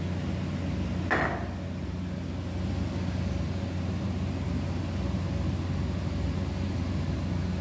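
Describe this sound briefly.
Steady low electrical hum.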